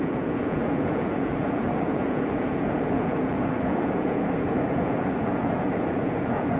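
Madrid Metro Serie 8400 electric train running out of an underground station, a steady loud rumble of wheels on rails and traction motors as the cars pass along the platform.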